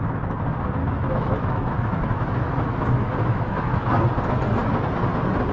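Steady low rumble and hiss of a cable car gondola running along its cable, heard from inside the cabin, with a faint hum.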